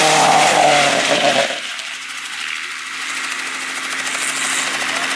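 A rally car passes at speed on a loose-surface stage, its engine revving hard, for about two seconds. The sound then cuts abruptly to a steadier mechanical hum with a low droning tone.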